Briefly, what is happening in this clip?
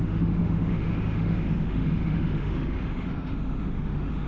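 Cummins ISBe four-cylinder diesel of a midibus running under way, its radiator fan engaged throughout: the fan is on because these engines were known to run hot.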